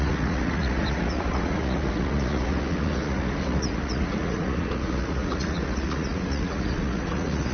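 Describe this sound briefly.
Wind noise rumbling on the microphone.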